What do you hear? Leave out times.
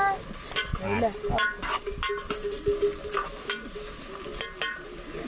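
Food frying in a metal pan and being stirred: a steady sizzle with many sharp clicks and scrapes of the spoon against the pan.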